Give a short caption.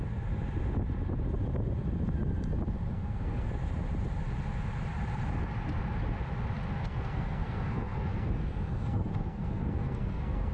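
Steady wind buffeting the microphone of a camera on a road bike ridden at race speed: a continuous low rumble of rushing air with road and drivetrain noise beneath it.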